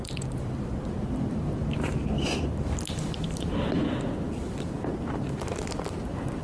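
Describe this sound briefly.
Close-miked eating mouth sounds: wet clicks and smacks of chewing and lip-smacking, coming at irregular intervals, some sharp and loud.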